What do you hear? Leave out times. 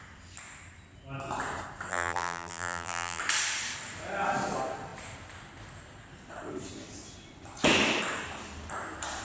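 Table tennis rallies: the ball clicking back and forth off the paddles and the table in quick runs, with short pauses between points.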